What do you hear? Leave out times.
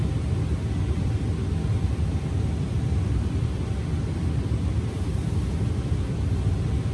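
Steady low rumbling noise with a faint hum above it.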